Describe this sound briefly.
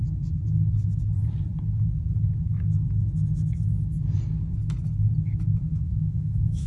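Water brush scrubbing and dabbing wet watercolour pigment on paper in soft, scattered scratchy strokes, over a steady low hum.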